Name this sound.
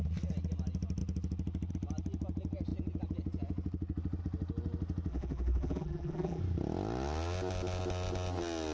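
motorcycle exhaust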